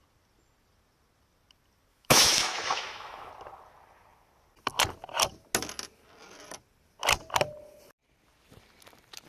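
A single .22 WMR rifle shot about two seconds in, with a long echoing tail. A few seconds later comes a run of sharp metallic clicks and clacks from the rifle's action being handled.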